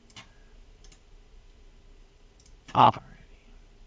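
A few faint, sharp clicks of a computer mouse, spread out and with two close together about two and a half seconds in.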